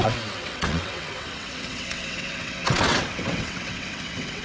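A vehicle driving past, its engine pitch falling through the first second, with a short click, then a sharp clatter about three seconds in.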